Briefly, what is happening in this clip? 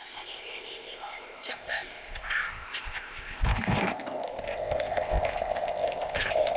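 Water sloshing and splashing close to the microphone, with voices in the background.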